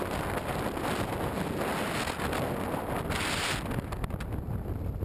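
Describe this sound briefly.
Wind rushing over the microphone of a camera riding on a cruiser motorcycle at road speed, over the low running of the bike's engine.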